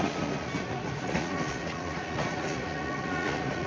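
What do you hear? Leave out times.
Passenger train running, heard from inside a coach at an open window: a steady rumble with wheels clicking over the rail joints.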